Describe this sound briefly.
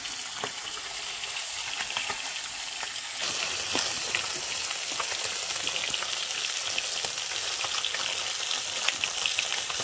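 Rohu fish steaks sizzling steadily as they fry in oil in an iron kadai, with scattered clinks and scrapes of a metal spatula turning them against the pan.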